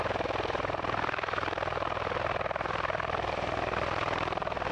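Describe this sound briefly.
Bell Boeing V-22 Osprey tiltrotor running, its proprotors and Rolls-Royce T406 turboshaft engines giving a loud, steady deep rotor drone with a broad turbine rush over it.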